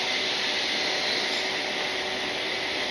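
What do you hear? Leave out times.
Steady, even hiss of railway station background noise, with no clear low rumble, as a double-deck passenger train moves slowly along the next track.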